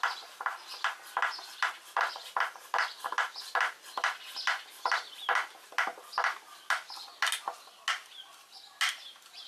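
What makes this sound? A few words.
hammer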